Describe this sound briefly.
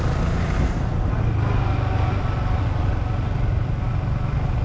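Yamaha M-Slaz motorcycle's single-cylinder engine running under way, with steady wind and road noise.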